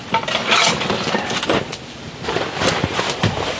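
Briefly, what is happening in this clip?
Footsteps crunching over dry leaves and sticks, mixed with irregular light clinks and knocks of handled gear as a man walks off.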